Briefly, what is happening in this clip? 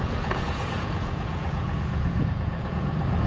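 A vehicle engine idling steadily at close range.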